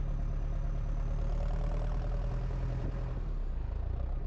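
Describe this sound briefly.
New Holland T5050 tractor's diesel engine running steadily under way on the road, heard close to its upright exhaust stack.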